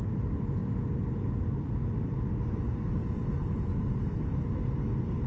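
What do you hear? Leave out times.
Steady cabin noise inside a Boeing 737 MAX 8 on approach.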